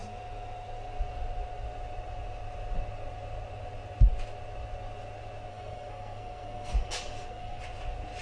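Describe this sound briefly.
Milling machine running with a steady whine and low rumble while a 45-degree chamfer cutter bevels the edge of a welded steel part, with scattered ticks and a few low thumps.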